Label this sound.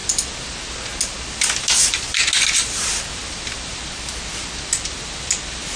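computer keyboard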